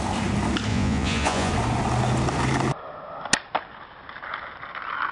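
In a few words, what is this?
skateboard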